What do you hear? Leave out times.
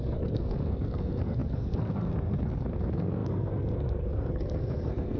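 Heavy wind noise on the microphone over the KTM 1290 Super Duke R's V-twin engine running at a steady cruise, with scattered small ticks of rain striking the camera.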